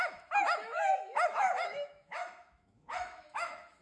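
Small dogs barking in a run of short, high-pitched yips, about eight in four seconds, fewer and fainter near the end: excited barking at feeding time.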